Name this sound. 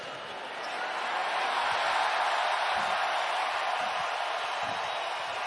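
crowd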